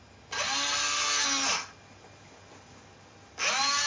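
The EZ:1 robot's electric claw motor whirring twice, the pitch rising as it starts and falling as it stops. The first run is about a second long, starting about half a second in. The second starts near the end. The claw is opening to release the remote control and then closing again.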